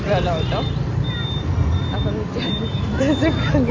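Street traffic: a steady low vehicle rumble, with a thin high tone that comes and goes several times.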